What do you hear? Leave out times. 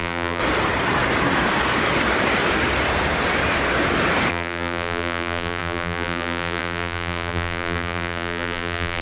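Wind buffeting a chest-mounted action camera's microphone.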